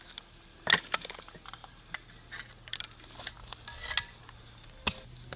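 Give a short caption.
Irregular knocks and clinks of cooking utensils, dishes and a wooden board during food preparation, with a faint steady low hum underneath.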